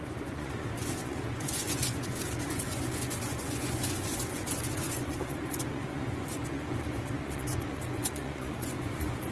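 A steady low hum from a motor running in the background, with scattered soft clicks and crinkles of gift-wrap paper and adhesive tape being handled.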